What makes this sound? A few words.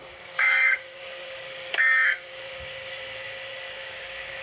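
weather radio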